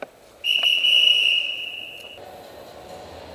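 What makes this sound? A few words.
whistle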